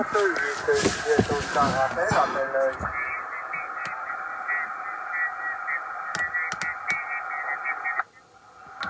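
Yaesu FT-891 HF transceiver receiving 40-metre lower-sideband signals through its speaker: faint, thin, narrow-band voices with steady tones. The audio cuts out abruptly for under a second near the end, then returns. There are a few light clicks of its front-panel buttons.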